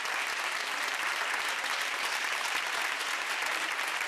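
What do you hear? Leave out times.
A crowd applauding, loud and continuous.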